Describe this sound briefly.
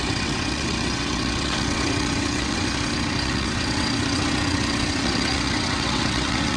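Snowblower engine running steadily, gradually getting louder.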